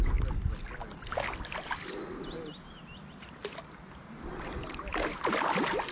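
Hooked trout splashing at the water surface as it fights close to the bank, in two spells of splashing, the louder one near the end.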